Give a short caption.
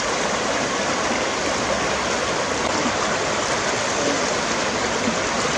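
Shallow, fast river rushing steadily over rocks and stones.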